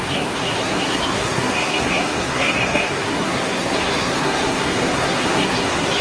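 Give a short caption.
Water from an artificial rock waterfall pouring and splashing steadily onto rocks and into a shallow pool, with short bursts of small birds chirping now and then over it.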